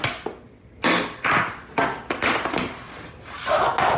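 Hockey stick blade scraping and clacking against a puck on a plastic shooting board: a series of sharp strokes about half a second apart, with a longer scrape building into a harder hit near the end.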